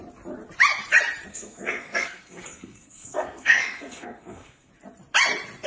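Small puppy barking at a larger dog: a string of short, high-pitched barks at irregular intervals, warding the husky off its food bowl.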